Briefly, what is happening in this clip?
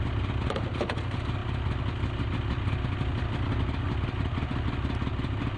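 Snowmobile engine idling steadily close by.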